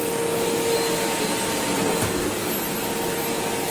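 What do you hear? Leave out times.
Samsung Easy 1600 W canister vacuum cleaner switched on.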